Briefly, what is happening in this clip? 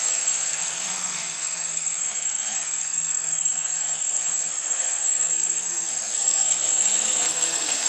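Home-built quadcopter's four KDA 20-22L brushless motors spinning 10x6 propellers in flight, a buzzing drone whose pitch wavers up and down as the throttle changes.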